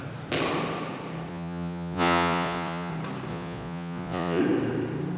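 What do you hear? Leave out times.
Badminton rackets striking a shuttlecock in a rally.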